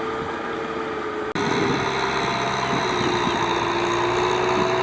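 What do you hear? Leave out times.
Kubota M6040SU tractor's four-cylinder diesel engine running steadily under load while it pulls a rotary tiller through a flooded rice paddy.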